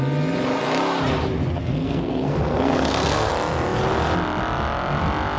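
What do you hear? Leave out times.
A car engine idling steadily.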